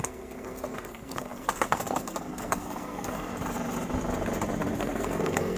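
Barbary doves pecking cracked corn from an open palm, making quick irregular clicks of beaks on grain and skin, with low dove cooing building near the end.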